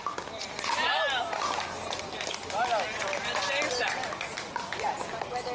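Paddles striking plastic pickleballs on surrounding courts, sharp pops at irregular intervals, mixed with players' voices talking and calling.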